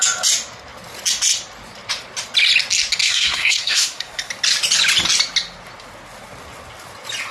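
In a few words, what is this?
budgerigar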